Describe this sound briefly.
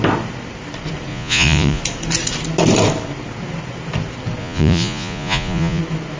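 Metal parts of a dismantled Maktec MT958 angle grinder clinking and knocking as they are handled and set down on the bench. There are a few scattered clatters.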